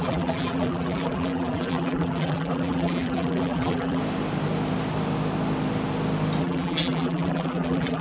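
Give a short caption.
Ratcheting wrench tightening a nylock nut on a steel linkage bolt.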